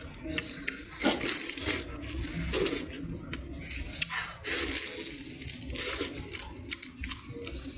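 Meat and skin being torn off a roast goose leg by hand: a run of small crackles and tearing noises, with a bite into the meat at the very end.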